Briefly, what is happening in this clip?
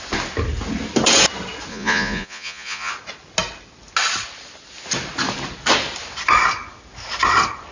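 Chef's knife slicing and dicing raw radishes on a wooden cutting board.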